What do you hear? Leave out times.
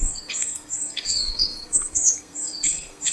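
Small songbirds calling in a forest.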